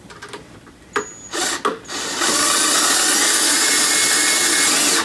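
Cordless drill driving a face-mask screw into a football helmet, tightening the last screw. A short spin comes about one and a half seconds in, then a steady run of about three seconds that stops suddenly, followed by a few clicks.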